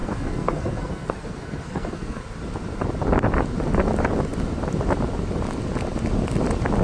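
Typhoon wind buffeting the microphone in rough, gusting blasts, strongest in the low rumble, growing louder about halfway through.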